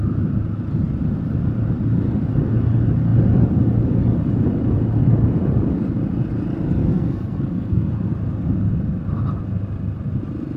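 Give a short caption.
Vehicle running along a road, heard from on board.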